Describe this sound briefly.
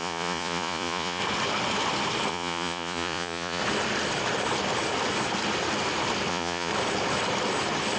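Steady outdoor night ambience: a constant rushing noise.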